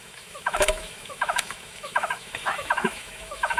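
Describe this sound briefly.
Domestic fowl calling.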